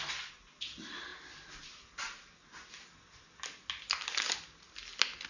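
Handling noises in a small kitchen: scattered clicks and knocks, with short rustles that grow busier over the last two seconds or so, like packaging being picked up and crinkled.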